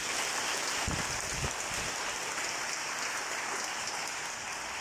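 Congregation applauding steadily, with two low thumps between one and two seconds in.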